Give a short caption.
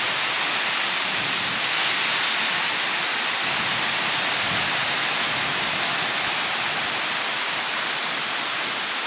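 Torrential rain pouring down in a steady hiss, with water streaming off the roof edges.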